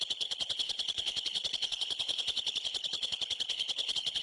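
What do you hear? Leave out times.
Cucak ijo (green leafbird) singing in its 'ngentrok' style.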